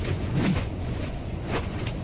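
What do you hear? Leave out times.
Light handling taps and clicks of a plastic scraper and hands on a fondant-covered cake and its metal stand, scattered over a steady room hiss.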